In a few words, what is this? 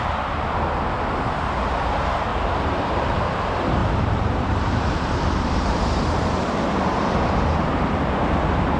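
road traffic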